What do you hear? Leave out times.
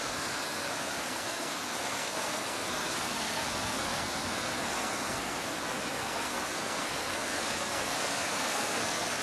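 Rough sea surf on a stormy day, waves washing up a sandy beach and breaking around rocks.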